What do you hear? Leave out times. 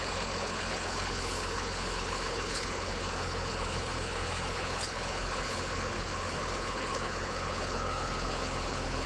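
Cummins 6BT turbo diesel, a 5.9-litre inline six, running steadily, heard from the driver's seat of the flat-nose bus.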